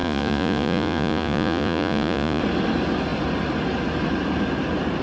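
Four-wheel-drive engine running with a steady low rumble.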